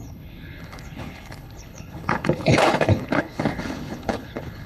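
A plastic-wrapped tin pencil box being handled and set down on concrete: a short cluster of crackles and knocks about two to three seconds in.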